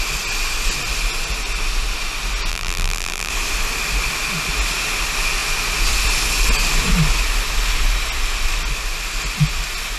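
Whitewater rapids rushing steadily, a continuous roar of churning water, with low rumbling buffeting on the action-camera microphone.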